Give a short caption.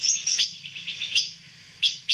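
Caged pancawarna songbirds chirping and calling: quick high chirps and short warbled phrases, with sharp clicks scattered through.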